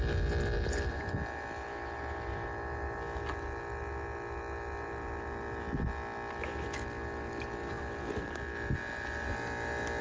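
Small battery-powered aerator air pump in a fishing bucket, running with a steady electric hum. There is a short sharp splash about five and a half seconds in, as a small horse mackerel is dropped into the water, and a lighter knock a few seconds later.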